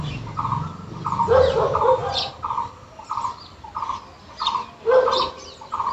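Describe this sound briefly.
Birds calling.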